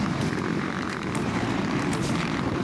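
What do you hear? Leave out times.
Engines of several motocross bikes revving hard as they race past on a dirt track, a steady mixed engine noise from the pack.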